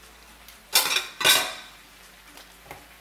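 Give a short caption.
A plate and utensils clattering into a kitchen sink.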